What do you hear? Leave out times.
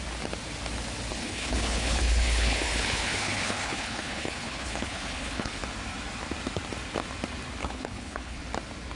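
Steady rain with many close, separate drops dripping and spattering.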